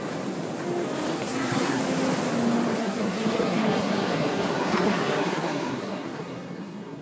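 Viola bowed in a slow improvisation, a few long low notes that die away near the end, over the steady wash of breaking surf.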